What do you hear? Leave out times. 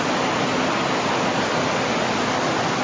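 Steady rushing of running water, even and unchanging.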